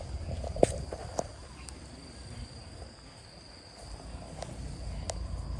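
Insects droning with one steady high-pitched tone, over a low rumble. A few sharp clicks and taps cut in, the loudest about half a second in.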